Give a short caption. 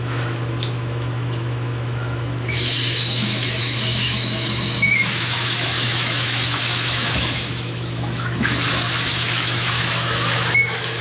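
Water running through a three-handle bathtub and shower valve as its handles are turned.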